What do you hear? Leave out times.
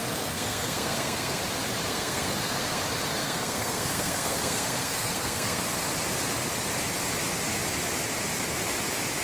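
River rapids and waterfall: water pouring over rock slabs and crashing into white water, a loud steady rush.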